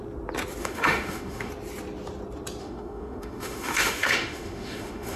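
Pages of a paperback picture book being handled and turned: paper rustling with sharp flicks, once about half a second in and again about four seconds in.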